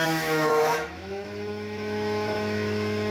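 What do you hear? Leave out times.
Wood jointer running as a thick wooden slab is planed across it. The motor's pitch sags under the cut with a hiss of shaving wood.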